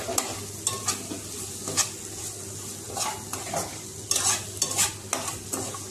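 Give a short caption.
Chopped onions, tomatoes and spices sizzling in a non-stick kadai as a spatula stirs them, its strokes scraping across the pan in short, irregular swishes over a steady frying hiss.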